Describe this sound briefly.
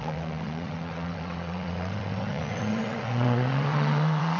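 Modified diesel pickup engine running hard at a truck pull.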